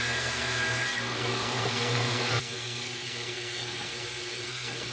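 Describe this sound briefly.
Electric power tool running steadily with a high whine while sanding a terrazzo floor.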